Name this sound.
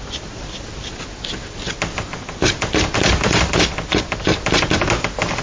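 paintbrush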